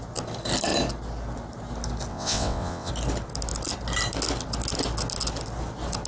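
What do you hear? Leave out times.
A thin pick scratching and tapping at a dalgona sugar candy to cut out its shape.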